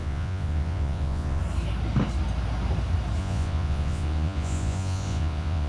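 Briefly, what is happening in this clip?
Steady low hum inside a Fukui Railway F1000 tram car standing at the platform.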